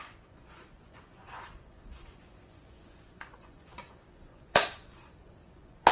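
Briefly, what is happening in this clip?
Plastic DVD keep case being handled: soft sliding and rustling, a few light taps.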